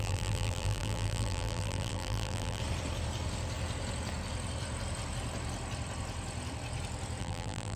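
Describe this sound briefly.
Chevrolet Corvette C7 Z06's supercharged 6.2-litre LT4 V8 idling steadily with a deep low rumble.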